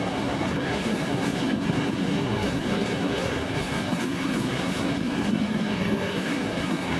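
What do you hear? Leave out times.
A Trenitalia Intercity passenger train's coaches rolling past at speed: a steady rumble of steel wheels on the rails with faint clickety-clack.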